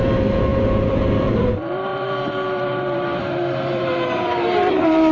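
Sport motorcycle engine running at high revs with wind rush, heard from on board. After a cut about one and a half seconds in, sport motorcycles approach at speed with a high-pitched engine whine that grows louder, and one passes close near the end, its pitch dropping as it goes by.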